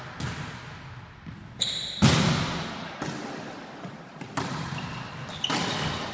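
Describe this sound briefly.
Volleyball being hit and striking the floor: several sharp thumps that echo.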